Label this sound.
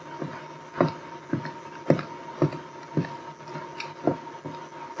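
footsteps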